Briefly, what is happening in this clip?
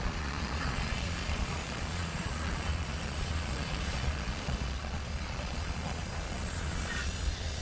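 Freight train of open wagons and tank cars behind a VL8m electric locomotive rolling past.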